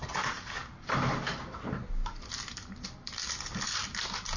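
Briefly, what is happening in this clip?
Sports card packs and their cardboard hobby box being handled, the pack wrappers crinkling and rustling in short, irregular bouts.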